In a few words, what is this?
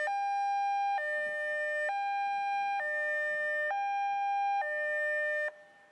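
siren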